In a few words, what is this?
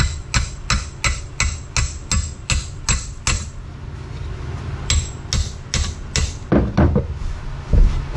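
hammer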